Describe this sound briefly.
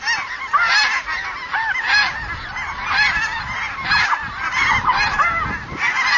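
A large flock of snow geese calling as it circles overhead: many high, yelping honks overlapping in a steady, dense chorus.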